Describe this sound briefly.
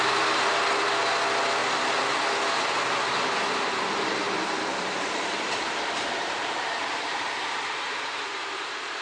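Mizushima Rinkai Railway MRT300 diesel railcar departing: a couple of short hisses of air.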